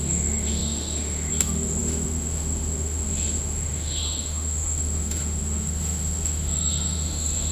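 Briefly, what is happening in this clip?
Insects calling: a steady high-pitched whine throughout.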